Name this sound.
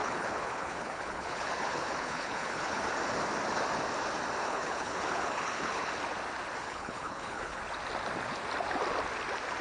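water and wind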